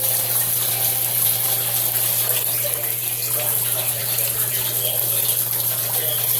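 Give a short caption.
Water swirling in a clear vortex fountain cylinder and draining through its central hole, splashing and gurgling into the barrel below. A steady low hum runs underneath.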